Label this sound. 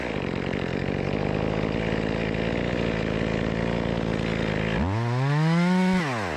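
chainsaw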